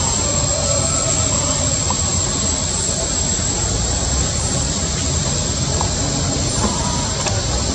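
Steady outdoor ambience: a high, even insect drone, like crickets or cicadas, with a low rumble underneath.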